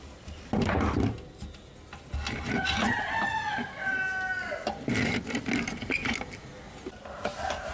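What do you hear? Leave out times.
Small metal clicks and scrapes of screwdriver work on an old fan's motor and switch housing.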